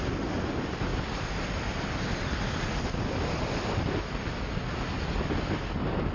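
Steady rushing wind noise on the microphone of a camera mounted on a moving motorcycle, heaviest in the low end, with no clear engine note standing out above it.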